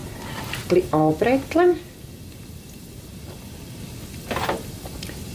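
Asparagus spears and a kitchen knife handled on a wooden cutting board, with one brief clatter shortly before the end, over a steady faint hiss.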